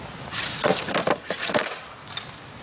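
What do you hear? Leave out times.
Easton Mako composite hockey stick working pucks on a plastic shooting board: the blade scrapes and clacks across the board, with sharp cracks as it strikes the pucks.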